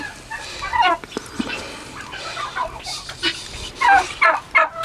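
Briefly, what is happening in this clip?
Barnyard fowl calling in short clucks and squawks.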